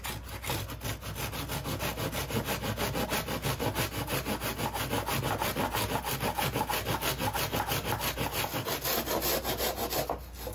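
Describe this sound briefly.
Japanese handsaw cutting wood in quick, short back-and-forth strokes.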